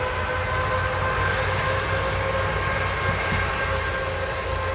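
Arriva SA133 diesel railcar pulling out of the station, its running gear and engine giving a steady whine over rumbling noise that begins to fade near the end as it moves away.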